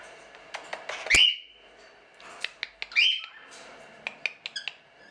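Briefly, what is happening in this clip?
Cockatiels calling: four loud, shrill calls, each a quick upward sweep ending on a short held note, with a few short clicks in between.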